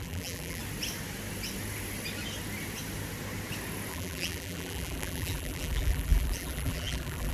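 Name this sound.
birds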